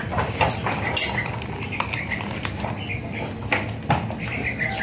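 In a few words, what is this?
myna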